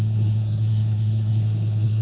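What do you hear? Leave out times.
Gyrocopter engine and propeller in steady cruise flight, a constant low drone heard from inside the cockpit.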